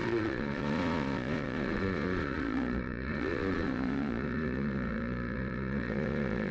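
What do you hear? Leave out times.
Porsche 911 flat-six engine heard from inside the car, running hard at high revs on track.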